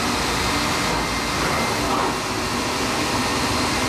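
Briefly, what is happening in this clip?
WEEKE CNC woodworking machining center running: a steady mechanical whirring noise with a thin, high whine held on one pitch.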